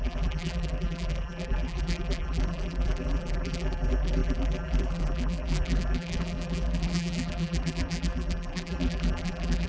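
A 1965 Chevy II Nova's 406 cubic-inch V8 with a solid mechanical cam, running at a low, steady idle as the car creeps forward at walking pace.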